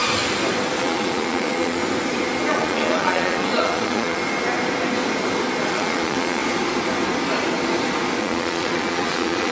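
Heat-shrink tunnel running: a steady mechanical drone from the machine's hot-air blowers and roller conveyor, even in level throughout.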